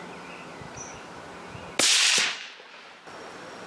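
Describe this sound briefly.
A single .17 HMR rifle shot.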